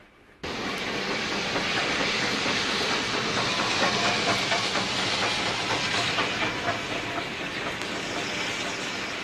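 Steam locomotive running with a steady hiss of steam and faint clicking of wheels over the rails. The sound cuts in abruptly after a brief silence at the start.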